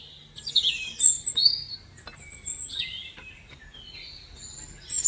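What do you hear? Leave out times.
Birds chirping and calling in repeated bursts of quick, high notes.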